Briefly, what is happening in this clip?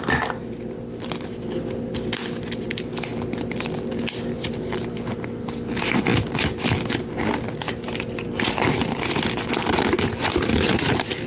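Paper and plastic wrappers crinkling and tearing as a Mini Brands capsule is unwrapped by hand.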